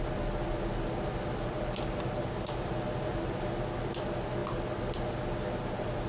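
About half a dozen scattered, single clicks of a computer mouse and keyboard, irregularly spaced, over a steady low hum.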